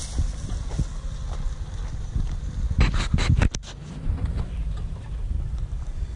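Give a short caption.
Off-road SUV engine running as it drives past over rough ground.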